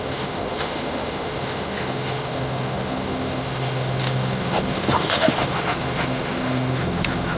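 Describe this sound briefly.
A rat terrier and a pit bull play-fighting: dog panting and scuffling in the grass under a steady low hum.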